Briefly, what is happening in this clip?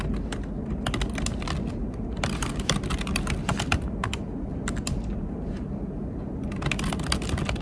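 Continuous typing on a computer keyboard.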